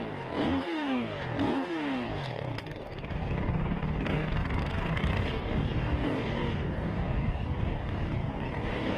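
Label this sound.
dirt bike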